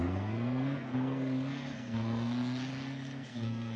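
Toyota Hilux pickup engine revving up hard as the truck pulls away across loose sand toward the dune, then held at high revs with a few brief dips in pitch.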